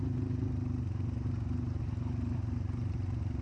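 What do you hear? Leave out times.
Motorcycle engine, a Yamaha Jupiter engine in a Honda Win trail bike, running under load, its revs rising and falling as the throttle is worked.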